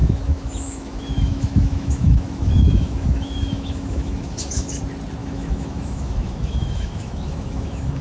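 Several short, high bird chirps spaced a second or more apart over low, gusty rumbling of wind on the microphone. The rumbling is strongest in the first half, and there is a brief crackle about four seconds in.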